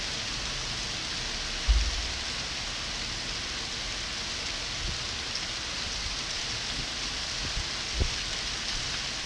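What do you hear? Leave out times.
Heavy rain pouring down in a strong storm, a dense, even hiss.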